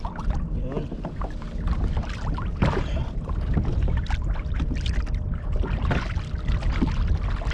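Fishing kayak on open water: a steady low wind rumble and water against the hull, with scattered knocks and clicks as a kahawai is handled on board and held over the side.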